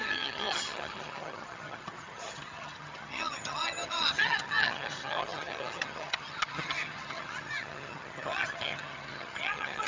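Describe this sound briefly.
Footballers' voices calling and shouting to one another during play, scattered short shouts through the whole stretch, with a few short knocks in between.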